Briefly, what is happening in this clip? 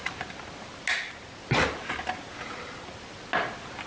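Five sharp plastic clicks and taps at uneven gaps: the wiring connector plugs and plastic headlight housing of an ATV headlight being handled and unplugged by hand.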